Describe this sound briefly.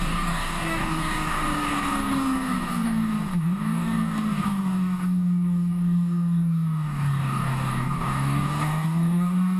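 Honda CBR1000RR's inline-four engine at speed, its note climbing as the rider accelerates and dropping as he rolls off and shifts, several times over.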